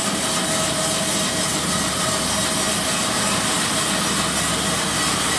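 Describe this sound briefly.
Horizontal bandsaw mill blade cutting lengthwise through a coconut palm log: a steady, even sawing noise.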